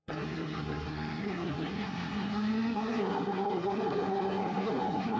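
Lifted Jeep Wrangler's engine running under load as it crawls up a rock ledge, the revs rising slightly about two and a half seconds in and holding there. The sound cuts out for an instant just after the start.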